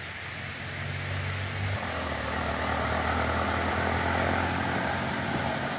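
A motor's low, steady drone that grows louder about half a second in and again about one and a half seconds in, then holds.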